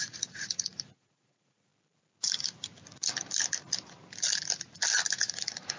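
Foil wrapper of an Upper Deck Artifacts hockey card pack crinkling and tearing as it is ripped open by hand. The crackling comes in two spells with a pause of about a second between, the loudest crackle near the end.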